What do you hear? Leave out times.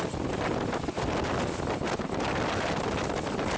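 Wind buffeting the microphone of a camera held out of a fast-moving passenger train, mixed with the steady rush of the train running along the track.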